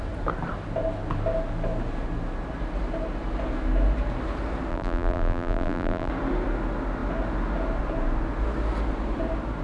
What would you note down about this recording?
verkehr von der haupstrasse, betreten des spielsalons, gang durch den laden, mittags, project: :resonanzen - neanderland - soundmap nrw: social ambiences/ listen to the people - in & outdoor nearfield recordings, listen to the people